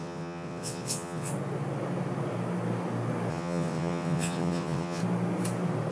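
A few light metallic clicks of a hex key working the button-head bolts on a belt conveyor's side plate, over a steady low hum.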